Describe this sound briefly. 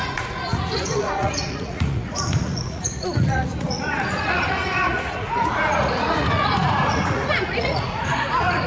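A basketball bouncing repeatedly on a hardwood gym floor during play, short low thuds, with voices of players and spectators echoing in the large gym.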